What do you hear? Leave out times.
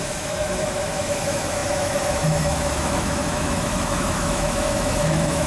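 Steam-hauled train of passenger coaches at a platform, with a steady hiss of steam and a constant single high tone.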